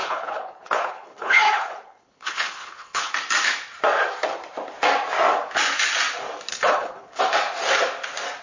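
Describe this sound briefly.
Pieces of a vintage Marx clockwork toy car track set being handled and fitted together: irregular clattering and knocking of the track parts.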